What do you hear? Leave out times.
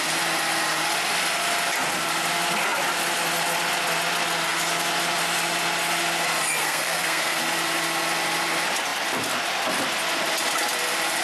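Volvo side-loading garbage truck running, its hydraulic arm lifting and tipping wheelie bins.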